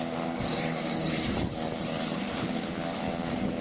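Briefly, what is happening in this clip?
A-29 Super Tucano's PT6A turboprop engine and propeller running as the aircraft taxis: a steady drone of several held tones over a turbine hiss.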